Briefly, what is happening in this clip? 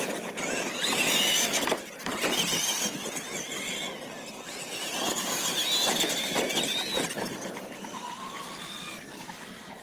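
Radio-controlled monster trucks racing on dirt: their motors and gears whine up and down in pitch with the throttle, over the rush of tyres.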